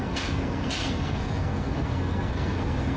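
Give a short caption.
Low, steady drone of a passing large container ship's engines.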